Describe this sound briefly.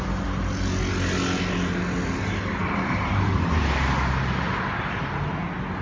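Road traffic on a multi-lane street: a steady wash of vehicles going by.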